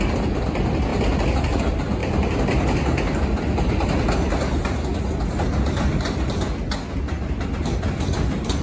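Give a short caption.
New York City subway train of R62A cars running on the elevated steel structure beside the platform.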